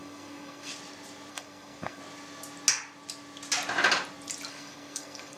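Whey splashing and dripping lightly as a plastic jug is dipped into a pot of whey, with a sharp click about two and a half seconds in, over a faint steady hum.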